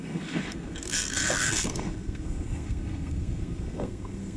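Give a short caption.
Spinning reel being cranked while fighting a redfish on a bent rod, its gears turning.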